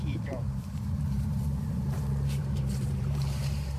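An engine running steadily with a low drone.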